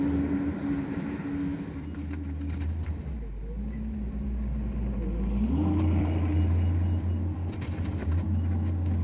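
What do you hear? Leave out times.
Skid steer's diesel engine working hard as it pushes a pile of mulch and dirt.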